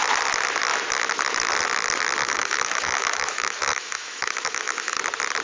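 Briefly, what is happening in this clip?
Crackling hiss dotted with many small clicks and rustles on an ATC2000 action camera's microphone, the rubbing and handling noise of a camera being moved.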